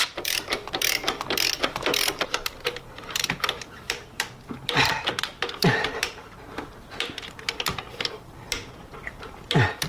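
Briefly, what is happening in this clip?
Socket ratchet clicking in quick runs as bolts are run into a new transmission mount bracket.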